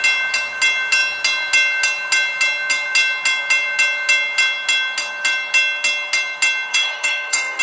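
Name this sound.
crossing bell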